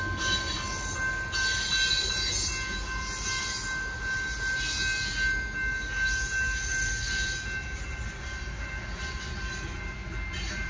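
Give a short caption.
Freight train of empty open-top cars rolling past at a steady pace: a continuous rumble and rattle of cars and wheels, with a steady high-pitched squeal from the wheels held throughout.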